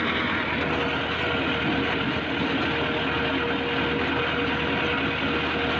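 Tractor's diesel engine running steadily under load while driving a boom sprayer through a field, heard close up from the driver's seat: a constant hum with a steady tone over the engine noise.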